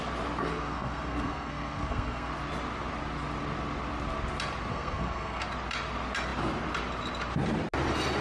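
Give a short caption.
Light clicks and knocks of a charge pipe and its clamps being handled and fitted onto a supercharger.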